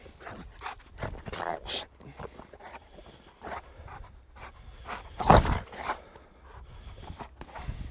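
Dogue de Bordeaux panting hard after rough play, in quick irregular breaths, with one louder burst of noise a little past halfway.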